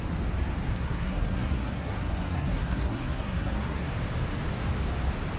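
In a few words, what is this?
fountain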